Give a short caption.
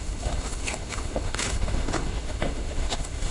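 Close-miked chewing of a mouthful of food, with irregular sharp mouth clicks and crunches throughout.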